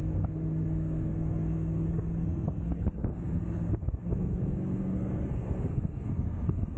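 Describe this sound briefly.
Off-road vehicle's engine running as it drives through soft sand, over a constant low rumble.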